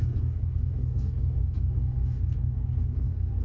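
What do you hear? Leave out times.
A fishing boat's engine running steadily, a low rumble under the deck, with faint voices and short clicks or knocks now and then.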